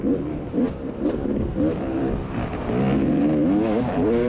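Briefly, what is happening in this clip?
Off-road racing machine's engine revving hard.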